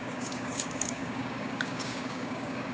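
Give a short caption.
A few soft clicks and taps of tarot cards being handled and slid over one another.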